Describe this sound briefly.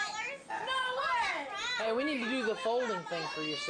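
Several children's high voices talking and calling out over one another in excited, overlapping chatter, with no clear words.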